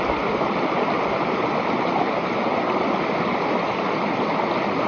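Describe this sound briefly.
Shallow snowmelt mountain creek flowing over rocks: a steady, even rush of running water.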